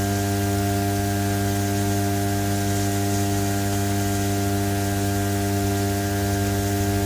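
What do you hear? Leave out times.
Electric pottery wheel turning slowly, its motor giving a low, steady hum with several higher tones stacked above it.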